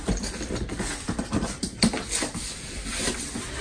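Cardboard mattress box being opened: irregular light taps, scrapes and rustles as the top flaps are cut free and pulled open.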